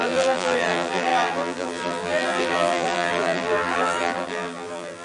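A group of people talking at once: lively, overlapping chatter with no single voice standing out, dropping away shortly before the end.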